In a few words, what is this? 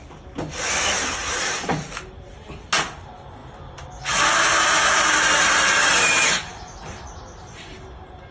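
cordless drill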